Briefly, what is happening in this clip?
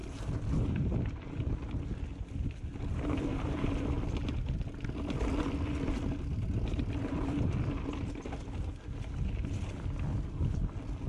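Mountain bike ridden on a dirt trail: wind buffeting the camera microphone, with the tyres rolling and the bike knocking and rattling over bumps. A low hum comes and goes through the ride.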